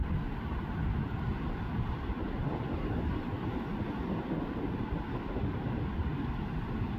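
Steady low rumble of wind buffeting the microphone, over the rush of fast river water.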